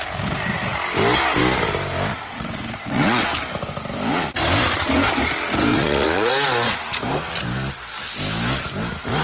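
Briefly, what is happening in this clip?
2021 Beta 300 RR two-stroke enduro motorcycle being ridden hard off-road, its engine revving up and down over and over. The sound breaks off abruptly several times.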